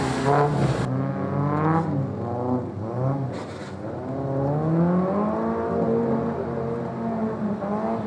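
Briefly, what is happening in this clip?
Opel Kadett C race car's engine revving up and down over and over as it drifts through the corners, with tyres skidding on the wet track.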